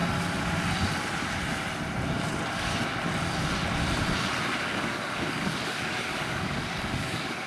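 Yanmar AW82V rice combine harvester running steadily: its diesel engine and machinery give an even, unbroken mechanical noise.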